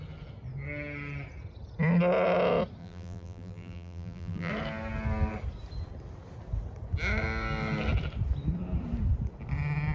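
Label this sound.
sheep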